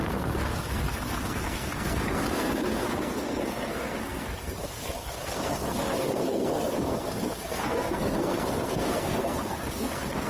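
Snowboard sliding and scraping over groomed, packed snow, the rasp swelling and fading every two to three seconds, with wind rushing over the microphone.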